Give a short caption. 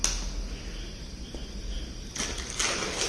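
Plastic wrapping and cardboard packaging of a smartwatch box being torn and handled.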